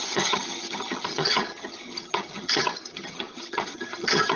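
A spoon stirring sliced onion rings in an open pressure cooker pot, with irregular scrapes and knocks against the pot over a faint sizzle of the onions in a little hot fat.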